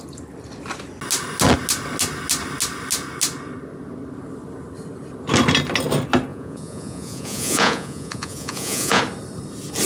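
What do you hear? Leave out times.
A cast-iron omelet pan being scrubbed with a sponge and rinsed in a stainless steel sink, with scattered clinks and knocks of the pan and splashing water.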